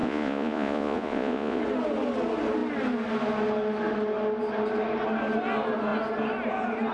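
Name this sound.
race car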